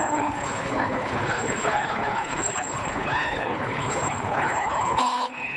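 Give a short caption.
Fire truck sirens.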